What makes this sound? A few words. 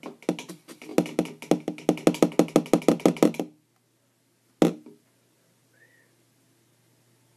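knocking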